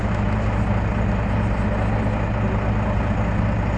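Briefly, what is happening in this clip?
Heavy diesel truck engine idling with a steady low hum.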